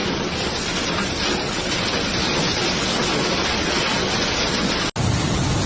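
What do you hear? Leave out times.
Heavy rain in a thunderstorm, a steady rushing roar of rain and storm noise.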